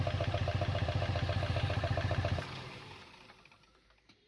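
Toyota 2KD four-cylinder common-rail diesel engine being cranked on the starter, a rapid even pulsing that cuts off about two and a half seconds in and then dies away.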